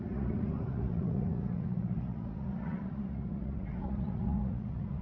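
A vehicle engine idling steadily with a low, even hum.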